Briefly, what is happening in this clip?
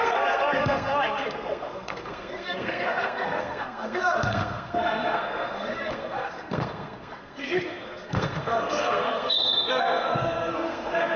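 Players' voices calling out across a large, echoing indoor hall, with several sharp knocks of a football being kicked.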